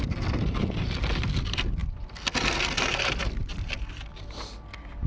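Wind buffeting the microphone while a person runs across dry gravel and dirt, footsteps crunching, with a burst of scraping, crunching noise about two seconds in.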